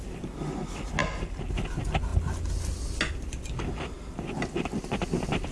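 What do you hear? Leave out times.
Kitchen knife scoring slits in a whole scaled redfish in a glass baking dish: light scraping with a handful of sharp clicks as the blade and dish knock on the glass.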